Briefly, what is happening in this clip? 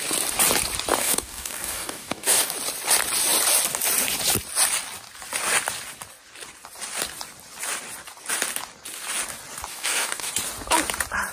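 Footsteps crunching through dry leaf litter at a brisk walking pace, an irregular run of crackling steps.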